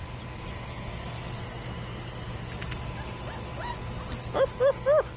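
Great Bernese puppy (Great Pyrenees × Bernese Mountain Dog), 26 days old, whimpering. Three short rising-and-falling whimpers come close together near the end, after a faint squeak.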